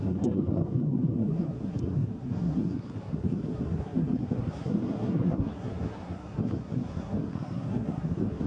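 Wind buffeting the camera's microphone: a gusty low rumble that rises and falls unevenly.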